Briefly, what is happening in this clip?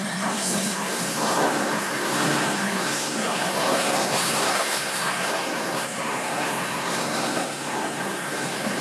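STARQ ST-25 electric pressure washer spraying a high-pressure water jet onto a motorcycle, rinsing off shampoo foam: a steady hiss of spray, with a thin high whine that fades in and out.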